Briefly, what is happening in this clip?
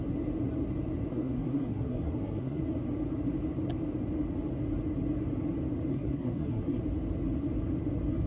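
Steady, loud drone inside the cabin of a Boeing 737-800 airliner: engine and airflow noise with a deep rumble and a strong low hum.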